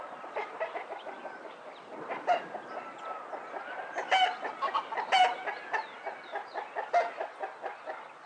Soundscapes > Nature
A handful of roosters have a heated debate about the stranger wielding a fuzzy stick who has just entered their domain. I had to cut the low end and only one channel of the original stereo recording was usable due to excessive wind.